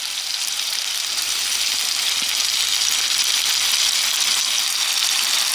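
Trout frying in a cast-iron pan over a campfire: a steady, dense sizzling hiss with fine crackles of hot fat.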